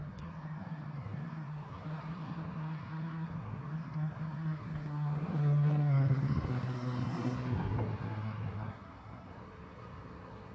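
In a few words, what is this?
vehicle engine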